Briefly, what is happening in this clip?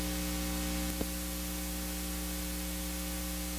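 Steady electrical mains hum with a faint hiss under it, the background of an old U-matic videotape soundtrack with no programme sound.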